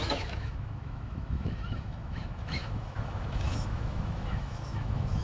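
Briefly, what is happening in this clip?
Electric motor and gear drivetrain of a scale RC rock crawler whining as it climbs over rocks and sand.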